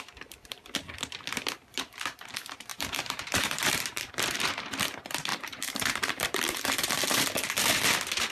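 Clear plastic protective bag crinkling and rustling as it is pulled off an iMac: a dense, irregular run of crackles, loudest about three and a half and seven and a half seconds in.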